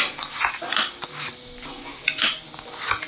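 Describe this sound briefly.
Tarot cards and a cloth mat being handled, a scattered series of sharp clicks and taps.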